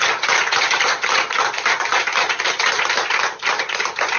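A group of people applauding, a dense run of hand claps.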